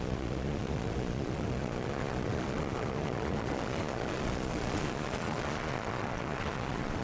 Soundscapes > Nature
waves move pebbles - short - montana de oro - 01.02.24
A wave breaks on the shore, giving a voice to stones. Montaña de Oro, California Recorded with Zoom H6 xy or ms mic I don't remember which